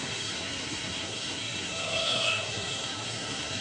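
Steady outdoor ambience of a city park: an even wash of background noise, with a faint held tone for about a second and a half past the middle.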